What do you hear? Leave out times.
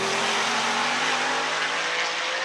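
Roush V8 of a 1995 Ford Mustang Cobra GTS-1 Trans Am race car accelerating hard away up a hillclimb, rising in pitch.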